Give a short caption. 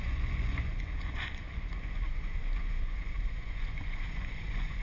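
Hopped-up four-cylinder engine of a 1929 Ford Model A coupe, fitted with twin Stromberg carburettors, running as the car is driven, heard from inside the cabin as a steady low rumble.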